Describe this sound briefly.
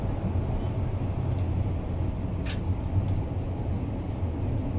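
Tyne and Wear Metrocar running through a tunnel, heard from inside the car: a steady low rumble of wheels and running gear, with a few sharp clicks from the track.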